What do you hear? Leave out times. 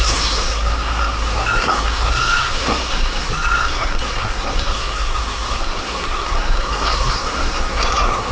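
Volvo EC210DL crawler excavator's diesel engine running under load while digging and loading dirt into a dump truck.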